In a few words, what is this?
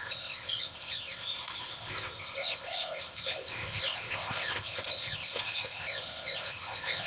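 birds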